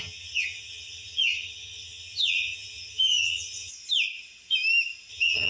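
Osprey calling: a series of short, high whistled chirps, each sliding down in pitch, about one a second, with a quick run of chirps around the middle.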